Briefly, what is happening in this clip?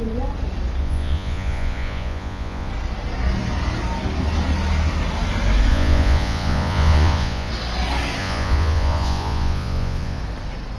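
Town-centre road traffic.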